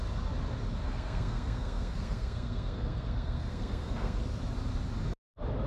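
Steady background din of an open-fronted market, a rumble and hiss like traffic. It cuts out completely for a moment about five seconds in.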